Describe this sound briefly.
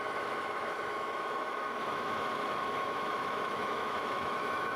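Metal lathe running while turning down the outside of a cast brass part.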